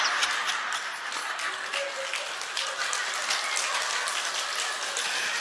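A large audience laughing and clapping. Dense patter of many hands, loudest at the start, then settling to a steadier, lower level.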